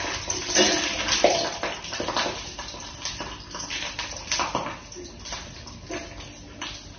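Seedai dough balls deep-frying in hot oil in a kadai: a sizzling hiss with many small crackles and pops. The sizzle dies down over the last few seconds.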